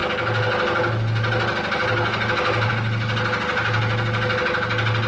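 Electric scroll saw running steadily, its fine blade cutting through a taped packet of wood veneers as the marquetry is turned along the cutting line.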